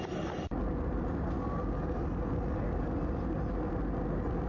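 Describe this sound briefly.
Jet airliner cabin noise in flight: a steady low rumble of engines and rushing air.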